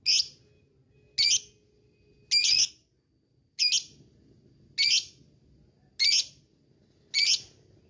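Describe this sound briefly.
Lovebird chattering.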